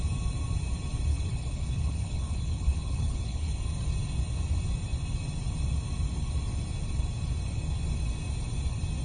Hiss from gas exhaust, home. Zoom H2 internal mics.